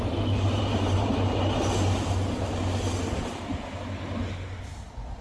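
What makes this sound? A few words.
diesel train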